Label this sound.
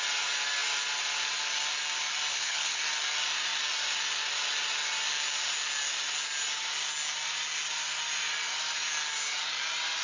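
angle grinder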